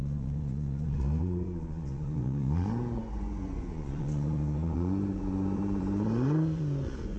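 Nissan GT-R50 by Italdesign's twin-turbo V6 idling, then blipped repeatedly. The engine note rises and falls in pitch about four times.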